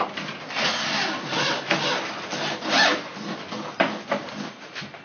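Tool working wood: irregular rasping and scraping strokes with several sharp knocks.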